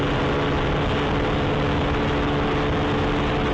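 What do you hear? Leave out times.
Motorcycle engine running on the road under a loud, steady rush of wind and road noise.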